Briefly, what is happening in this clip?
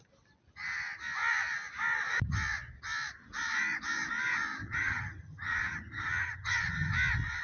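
Crows cawing.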